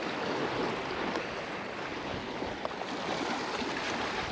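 Steady wash of waves against the jetty rocks, with wind noise on the microphone.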